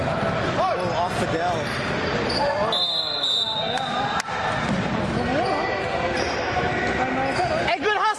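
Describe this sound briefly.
Basketball game sounds in a large gym: the ball bouncing on the hardwood court, short squeaks and players' voices, echoing in the hall.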